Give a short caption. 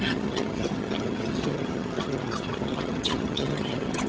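Close-up eating sounds: biting into and chewing tiger prawn and rice, with sharp wet mouth clicks and smacks, over a steady low hum.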